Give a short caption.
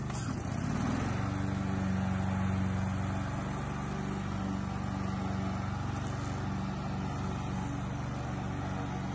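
Honda GCV530 V-twin engine of a Stiga Estate Special ride-on lawn tractor running steadily under load while mowing grass.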